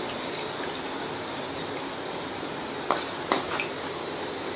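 Hot frying oil sizzling faintly and steadily, with a few sharp metal clicks about three seconds in as a steel spoon knocks against a perforated steel strainer holding fried raisins.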